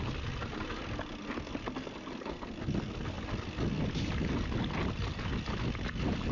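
Rocky Mountain Instinct mountain bike riding down rocky singletrack. Wind rumbles steadily on the action camera's microphone, over many short clatters from the tyres and the bike jolting over stones.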